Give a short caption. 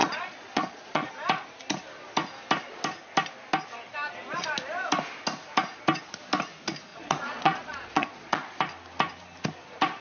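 A heavy cleaver chopping a whole raw chicken through bone on a thick round wooden chopping block.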